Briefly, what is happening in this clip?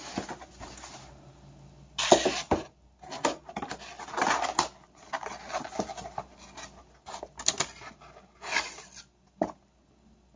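Paper crinkling and rustling in irregular bursts as folded kraft-paper takeout boxes are unsealed and pulled open by hand, their sticker seals torn loose.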